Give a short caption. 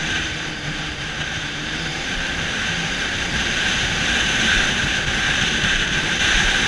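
Arctic Cat snowmobile engine running along a trail, its pitch rising and falling as the throttle changes, over a constant hiss.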